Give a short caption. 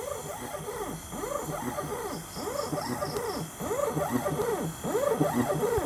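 NEMA 23 stepper motor driven by a TB6600 driver from a 36 V supply, running a repeated back-and-forth test move: its whine rises and falls in pitch over and over.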